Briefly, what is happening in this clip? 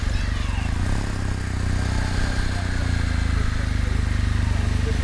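Kawasaki W800's air-cooled parallel-twin engine running at low speed, its pitch rising and falling as it is revved and pulls away a couple of times, heard from the rider's position.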